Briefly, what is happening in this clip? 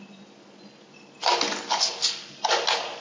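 Computer keyboard keys being typed in short bursts of clicks.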